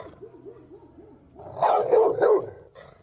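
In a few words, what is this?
dog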